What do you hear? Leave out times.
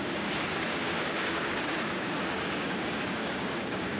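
Several racing ATVs running hard around a dirt TT track, their engines loud and unbroken throughout.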